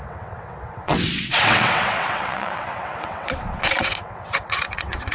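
A single shot from a scoped Remington .308 bolt-action rifle about half a second in, its report echoing and fading over about two seconds. It is followed by a series of short metallic clicks and clacks as the bolt is worked.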